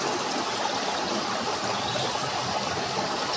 Soundscapes > Nature
Stream in Forest
Small Stream in a Forest
Liquid, Stream, Water